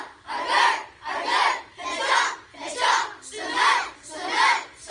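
A large group of children, taekwondo students, shouting together in unison with each punch of a drill, about four shouts every three seconds in a steady rhythm.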